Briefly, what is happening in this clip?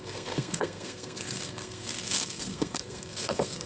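Plastic bags and wrappers crinkling and rustling, with scattered light clicks and knocks.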